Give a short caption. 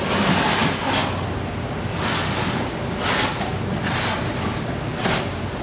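Wet live sand being emptied from a plastic bag into a glass aquarium: the bag rustles and the sand slides out in a series of short bursts.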